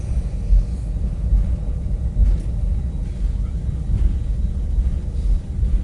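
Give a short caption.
Cabin noise of an Airbus A319 taxiing on the ground: a steady low rumble with irregular bumps.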